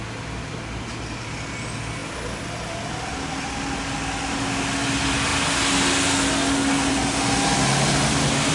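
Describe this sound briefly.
Road traffic on a busy city street: a steady low engine hum under a constant wash of passing vehicles.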